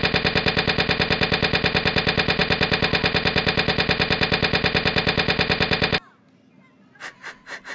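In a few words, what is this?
sound effect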